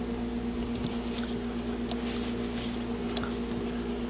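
Steady low hum, with a few faint small plastic clicks and rustles as a fuse tap and its wires are worked into a car's interior fuse box.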